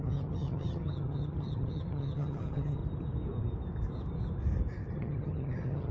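Steady low outdoor rumble, with a run of short high chirps at about three a second in the first second and a half.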